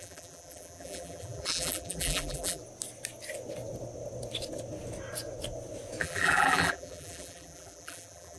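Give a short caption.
Glossy slime being stretched, squished and pulled out of clear plastic molds by hand: an irregular run of sticky clicks and pops, a few of them sharp and loud.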